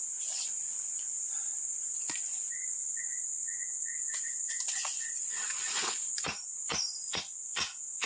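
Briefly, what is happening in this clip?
Steady high-pitched insect buzz.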